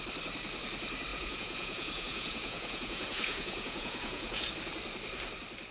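Steady jungle ambience from a war-film soundtrack, a continuous even hum and hiss with a thin steady high tone, fading out near the end.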